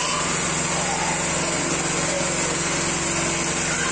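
A steady mechanical hum with an even hiss, constant throughout.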